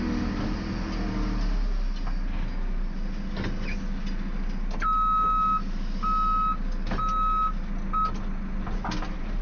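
JCB 3CX backhoe loader's diesel engine running, its note shifting about a second in, with the reversing alarm beeping four times at one steady high pitch, the last beep cut short. A few sharp knocks come through over the engine.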